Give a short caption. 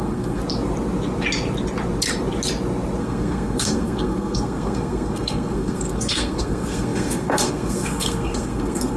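A person eating: faint chewing and mouth sounds, with scattered small clicks and taps of a plastic fork against a plate over a steady low hum.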